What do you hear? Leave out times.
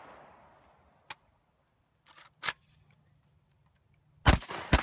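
Catamount Fury 12-gauge semi-automatic shotgun firing.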